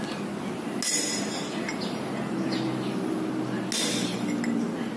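Hammer striking a chisel held against an old wheel bearing's steel inner race on the front hub, twice, about three seconds apart, each a sharp metallic clink that rings briefly: the race is being chiselled off the hub neck.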